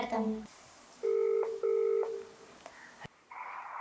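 Telephone ringback tone heard while a call is placed: one double ring, two short pitched beeps with a brief gap between them, the cadence of an Indian ringback tone. A click follows near the end.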